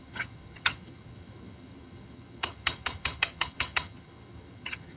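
Slime being squeezed and kneaded, giving a quick run of about nine crisp clicking pops from trapped air over a second and a half, with a few softer clicks before and after.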